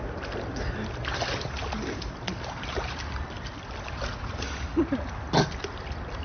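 Swimming-pool water lapping and splashing lightly around a wading person, with a brief voice-like sound and a sharper splash about four and a half to five and a half seconds in.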